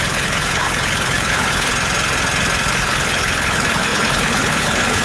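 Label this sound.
car engine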